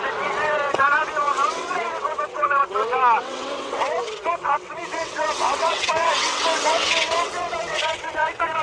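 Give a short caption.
Dirt-trial rally car's engine driven hard.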